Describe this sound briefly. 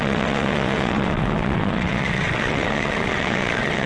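Racing kart engine, loud and close from the kart's onboard camera, running hard with its pitch rising and falling through the corners.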